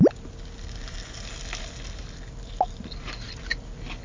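A bite into a crispy fried chicken sandwich on a grilled bun, with faint crunching and chewing. Two short rising blips like a water-drop plop stand out over it, the louder one a moment in and a smaller one near the three-second mark.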